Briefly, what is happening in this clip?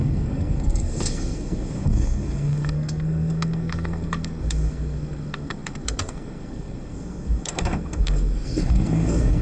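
A car being driven, heard from inside the cabin: a steady low engine and road rumble with small clicks and rattles.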